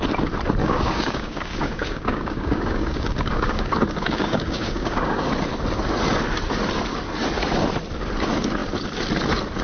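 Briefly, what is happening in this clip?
Commencal Meta SX V4 full-suspension mountain bike descending a loose, stony trail at speed: the tyres crunch over gravel and rocks while the chain and frame rattle in a dense, irregular clatter of small knocks.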